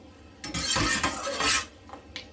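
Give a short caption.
Metal pot and kitchen utensils clattering and scraping in short, irregular bursts with quiet spells between, as blanched broccoli is handled after its boiling.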